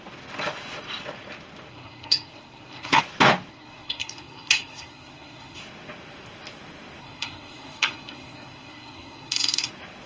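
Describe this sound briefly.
Socket ratchet clicking in two short runs while the crankcase bolts are done up, with a few sharp single metallic clicks and knocks of tools on the case in between.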